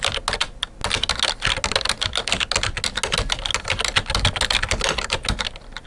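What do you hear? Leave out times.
Rapid typing on a computer keyboard.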